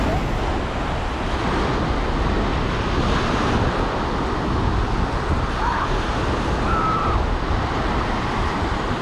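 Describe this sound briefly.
Small surf breaking and washing up a sandy beach.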